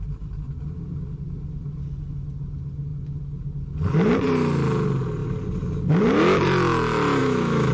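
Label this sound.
car engine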